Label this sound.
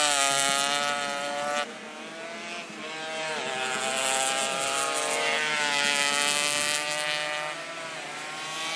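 motorcycle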